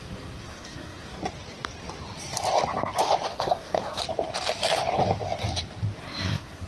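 Fox chewing food: a run of irregular wet crunches and clicks that starts about two seconds in and dies away a few seconds later.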